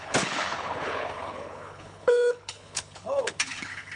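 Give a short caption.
Shotguns firing.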